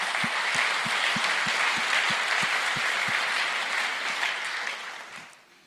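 Audience applauding, with a steady beat of low knocks about three a second through the first half, then fading out near the end.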